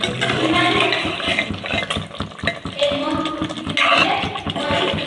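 A metal ladle stirring chicken and potato curry in a metal pot, scraping and clinking against the pot while the curry sizzles gently. There is a louder knock of ladle on pot about three and a half seconds in.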